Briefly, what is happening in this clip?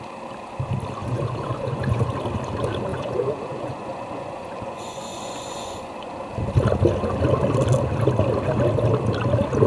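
Scuba diver breathing through a regulator underwater.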